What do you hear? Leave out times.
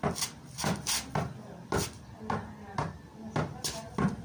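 Soccer ball being juggled.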